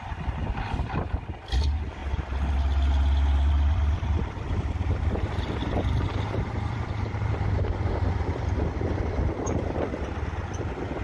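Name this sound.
truck engine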